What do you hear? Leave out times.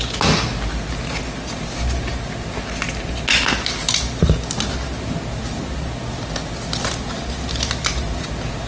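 Hard plastic RAM module case being opened and handled: sharp plastic clicks and snaps.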